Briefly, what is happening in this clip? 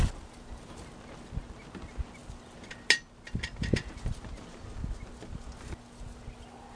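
Irregular low thumps and knocks from a handheld camera being moved and handled.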